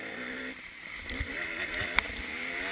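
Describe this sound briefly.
Off-road motorcycle engine revving up and down as it is ridden hard along a dirt trail, the pitch rising and falling over a low rumble.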